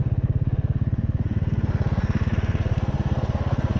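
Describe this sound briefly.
Dirt bike engine running on an off-road trail, its revs rising and falling as the throttle is worked.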